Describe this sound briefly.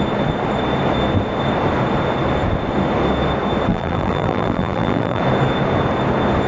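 Steady road noise from a moving vehicle: a rumble of tyres and engine, with a thin, steady high whine over it.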